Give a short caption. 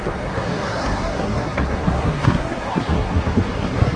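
Shore surf washing and foaming around a small boat's hull in the shallows, with wind buffeting the microphone and a few light knocks.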